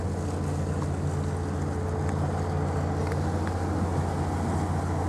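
Ferry's engines and machinery running with a steady low drone, heard from the open deck, with the hiss of water and wind over it.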